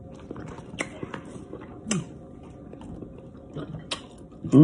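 Close-up mouth sounds of someone eating soft homemade fried potatoes: quiet chewing with a few sharp smacking clicks. Near the end comes a short hum rising in pitch.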